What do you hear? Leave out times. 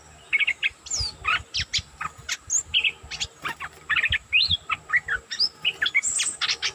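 Stripe-throated bulbul, a caged decoy used to lure wild bulbuls, calling in rapid, busy runs of short chirps and whistles with only brief pauses.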